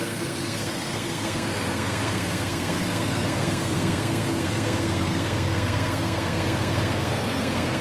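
Diesel-electric freight locomotives passing close while working up a steep grade: a loud, steady engine run with a low hum and a held mid-pitched tone under a wash of blower and wheel noise.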